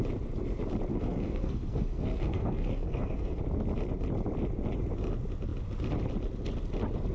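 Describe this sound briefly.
Wind buffeting the microphone on a moving bicycle, a steady low rumble with frequent small rattles and clicks.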